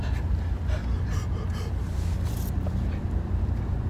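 Steady low rumble of a car's engine heard from inside the cabin, with a few short breathy gasps of stifled laughter over it.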